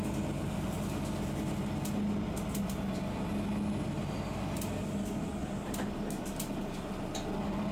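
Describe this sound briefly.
Cabin of a 2012 Mercedes-Benz Citaro G articulated bus with Voith automatic gearbox under way.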